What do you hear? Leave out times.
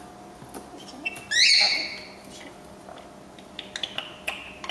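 Rainbow lorikeets clicking and tapping about on a benchtop.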